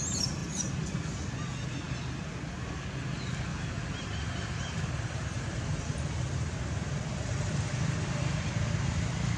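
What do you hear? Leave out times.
Steady low rumble throughout.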